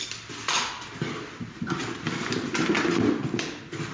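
Parts being handled and rummaged through in a cardboard box: a run of sharp clicks and knocks with rattling and rustling, busiest around the middle to later part.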